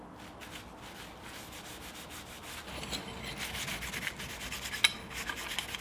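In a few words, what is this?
rag rubbing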